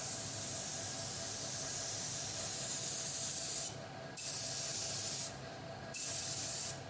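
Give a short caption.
Air-fed HVLP spray gun (DeVilbiss SRi Pro Lite) hissing as its trigger is pulled to spray leather paint.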